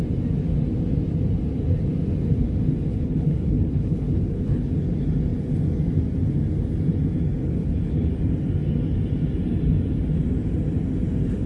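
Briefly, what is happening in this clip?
Cabin noise inside an Airbus A319 shortly after takeoff: the jet engines and rushing air make a steady, even low rumble.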